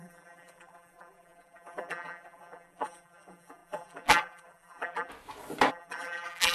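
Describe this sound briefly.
Accessories being handled and set down on a tabletop: cable plugs, a foot switch and plastic-wrapped cartridges knocking and clicking against the wood, with some plastic rustling.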